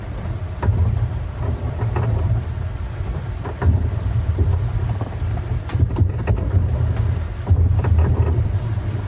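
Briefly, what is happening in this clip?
Low, fluctuating rumble and wind buffeting on the microphone of an open golf-cart-based tram riding over brick paving, with scattered light rattles and knocks.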